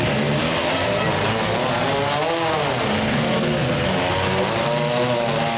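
Demolition derby compact cars' engines running hard and revving, the pitch climbing and falling twice as drivers push against each other.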